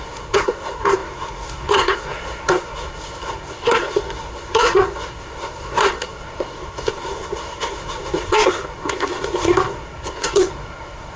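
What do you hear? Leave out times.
Screwdriver turning out a case screw on a bench power supply: a run of irregular sharp metallic clicks, some in quick pairs.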